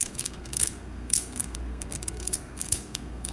Sound effects > Objects / House appliances
Sound of keys rustling at random speed and rhythm. Recorded on a sm57